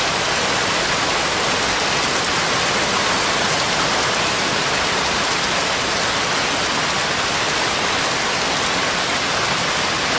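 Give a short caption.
Steady rainfall, an even, unbroken hiss with no rhythm or pitch.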